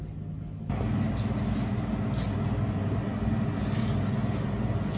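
Steady low hum and rumble of refrigerated glass-door freezer cases, stepping up suddenly louder about a second in and holding steady.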